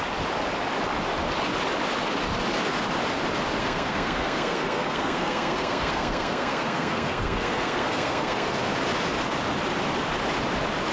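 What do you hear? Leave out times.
Rushing brown whitewater of a river running high after heavy rain, heard close from the bow of a packraft, with wind buffeting the microphone.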